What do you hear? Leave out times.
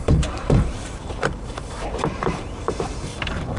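New plastic window-frame molding on a BMW E46 rear door being pressed and knocked into place by hand. It gives a string of about a dozen sharp clicks and knocks at irregular spacing.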